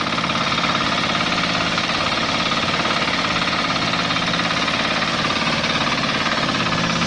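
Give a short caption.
Shrachi mini power tiller's engine running steadily while towing a trolley, heard up close from the driver's seat.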